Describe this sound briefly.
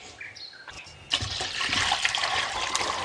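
Thick buttermilk pouring out of the mouth of a clay butter churn into an aluminium pot, splashing into the liquid already there.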